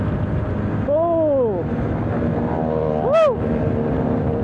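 Motorcycle engine running steadily at road speed, heard from the rider's seat, with wind on the microphone. Two short sounds rise and fall in pitch, about a second in and about three and a half seconds in; the second is the loudest.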